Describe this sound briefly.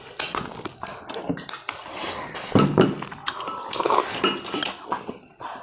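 Eating sounds picked up close by a lapel microphone: chewing momos, with repeated sharp clinks of a ceramic spoon and dishware.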